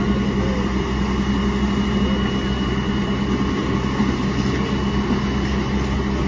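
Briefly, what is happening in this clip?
Heavy diesel machinery running steadily in a loud, low drone.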